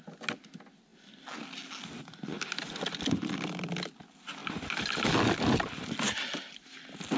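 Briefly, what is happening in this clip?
Handling noise of bungee cords being stretched and hooked over a load of split firewood on a plastic sled: irregular knocks and clicks of wood pieces shifting.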